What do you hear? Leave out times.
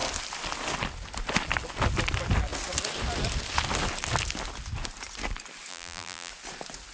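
Footsteps on loose gravel and stones, someone walking downhill in irregular steps.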